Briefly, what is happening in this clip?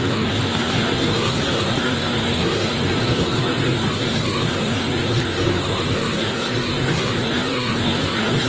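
Heavy rain falling on the metal roof of a steel-frame building: a steady, even rush of noise that does not let up.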